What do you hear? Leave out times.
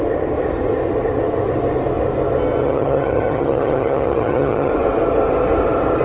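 G-scale model train running on the garden track: a steady mechanical hum that grows slowly louder.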